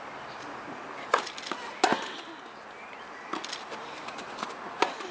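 Tennis rackets striking the ball during a rally: four sharp pops, the first two loudest and close together, then two more about a second and a half apart, over steady background noise.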